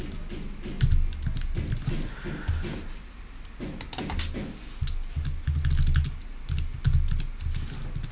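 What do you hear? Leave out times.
Typing on a computer keyboard: scattered key clicks in short, irregular runs as numbers are entered.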